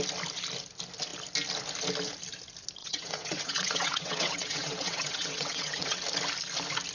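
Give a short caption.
Tap water running steadily into an enamel basin of water while a hand swishes and rubs raw shrimp to wash them, with irregular splashes.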